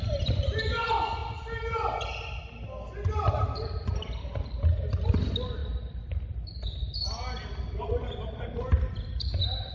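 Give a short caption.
A basketball game on a hardwood gym court: the ball bouncing repeatedly as it is dribbled, with players' voices calling out, all echoing in the large hall.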